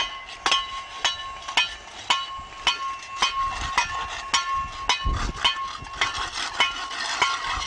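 Hand tools scraping and striking an asphalt road in a steady, even rhythm of about two sharp strokes a second, with a faint steady high tone underneath.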